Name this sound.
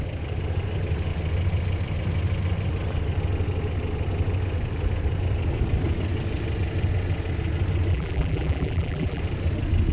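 truck engine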